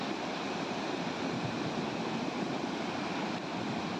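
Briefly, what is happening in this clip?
Muddy flash-flood water rushing through a river channel: a steady, loud rush of churning water that shifts slightly in tone a few times.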